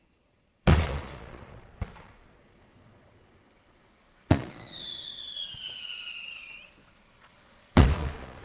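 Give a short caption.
Daytime fireworks display.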